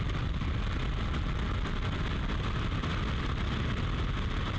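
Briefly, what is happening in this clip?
Heavy wind buffeting on the microphone of an open-cockpit 1984 Royale S2 Sports 2000 racing car at speed, with its Ford 2.0-litre four-cylinder engine rising and falling in pitch underneath as it runs through the gears.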